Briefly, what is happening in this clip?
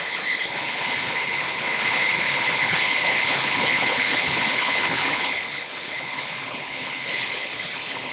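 Vertical band sawmill running and cutting lengthwise through a large log: a loud, steady hissing whine with a high ringing tone.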